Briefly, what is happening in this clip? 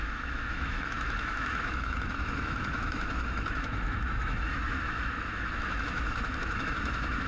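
Wind rushing over a GoPro Hero 3 camera in its housing during a descent under an open parachute.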